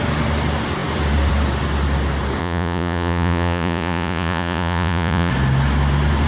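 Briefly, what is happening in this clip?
CrossCountry Voyager diesel-electric multiple unit at a station platform, its underfloor diesel engines running with a deep, steady drone.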